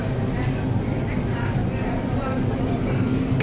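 Background chatter of diners in a busy restaurant over a steady low hum, with no single voice standing out.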